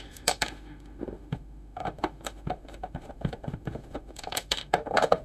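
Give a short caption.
Small screwdriver undoing the screws on the back of a plastic multimeter case: irregular light clicks and scrapes of the bit in the screw heads, with the case being handled.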